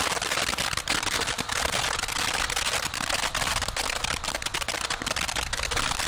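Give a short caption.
A multi-effect ground fountain firework (Standard Fireworks Abracadabra) burning.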